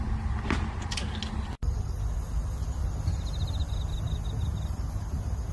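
A golf club strikes the ball with one sharp crack about half a second in. After a cut, a low steady rumble continues while an insect trills in rapid short pulses from about two and a half seconds in.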